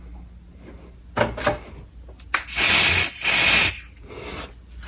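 Aerosol can of Smoke Sabre canned test smoke spraying in two hissing bursts about two and a half and three and a half seconds in, with a few shorter spurts before and after, as simulated smoke is put into a smoke alarm's sensing chamber.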